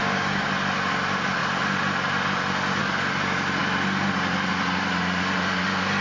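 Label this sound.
motorcycle engine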